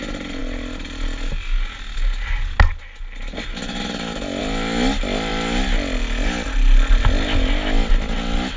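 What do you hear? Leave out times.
Dirt bike engine revving up and falling back again and again as the bike is ridden along a rough trail, over a steady low wind rumble on the camera's microphone. A few sharp knocks stand out.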